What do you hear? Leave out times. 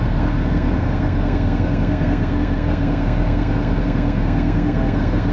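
Honda CBR1000RR's inline-four engine idling steadily, heard from a camera mounted on the bike.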